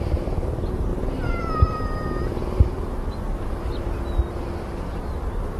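Long-haired cat meowing: a short chirp a moment in, then one drawn-out meow about one and a half seconds in, over a low rumble of wind on the microphone.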